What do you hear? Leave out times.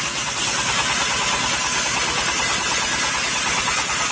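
Homemade engine-driven band sawmill running steadily, its band blade sawing lengthwise through a log.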